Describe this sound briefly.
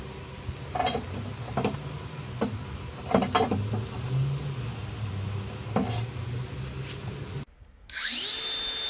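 A few light clicks and taps of hand work on a rusty steel bar.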